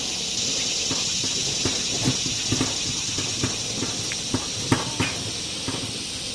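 Footsteps of a person and a dog walking on grass: irregular soft thumps starting about one and a half seconds in, over a steady high hiss.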